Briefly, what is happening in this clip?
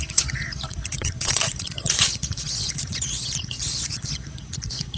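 Small birds chirping and twittering throughout.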